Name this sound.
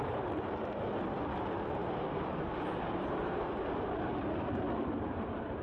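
jet aircraft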